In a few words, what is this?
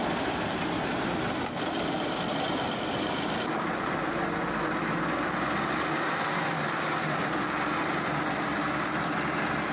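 diesel engine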